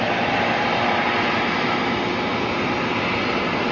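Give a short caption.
Tandy Center Subway car running on surface rails and drawing near, growing louder, with its wheels clicking over the rail joints.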